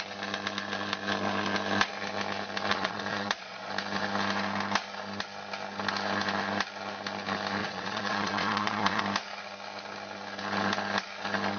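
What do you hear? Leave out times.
High-voltage transformer driving a Jacob's ladder: the electric arc between the wires runs continuously with a steady electrical hum and a dense crackle of sharp snaps.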